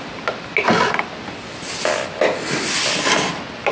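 Mechanical clicks and clunks from a JVC TD-V1010 cassette deck's transport being worked, about five sharp clicks with two short stretches of soft whirring between them.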